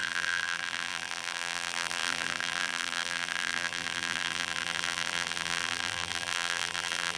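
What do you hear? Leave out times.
Power saw with a fresh blade cutting steadily through the steel exhaust pipe, a continuous high screech of metal being sawn with a held tone running through it.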